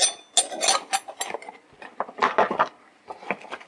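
Steel open-end wrenches clinking against each other as they are handled and slotted back into a canvas tool roll: a string of sharp metallic clicks in small clusters, some with a brief ring. Near the end, a soft rustle of the canvas roll being folded.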